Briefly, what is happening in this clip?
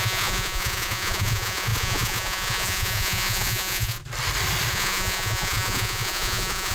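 Hand-cranked drum carder turning as alpaca fiber is carded onto its drum.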